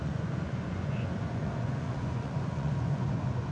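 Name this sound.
road traffic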